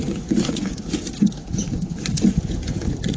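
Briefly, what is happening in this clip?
Irregular tapping and clicking of small birds pecking at seed and hopping about on a bird feeder close to the microphone, over a low rumble.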